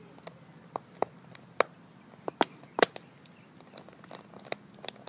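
A small dog biting and chewing a plastic water bottle: irregular sharp crackles and cracks of the plastic, with the loudest few coming in a quick cluster in the middle.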